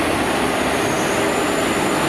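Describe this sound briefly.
Indian Railways WAG-7 electric locomotive and ICF passenger coaches.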